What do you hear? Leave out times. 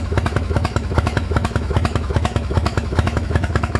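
Harley-Davidson Night Train's Evolution V-twin idling steadily through its chrome dual exhaust.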